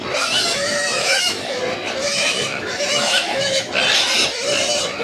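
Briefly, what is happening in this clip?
Several pigs squealing loudly and without pause, many overlapping cries: hungry pigs clamouring at feeding time.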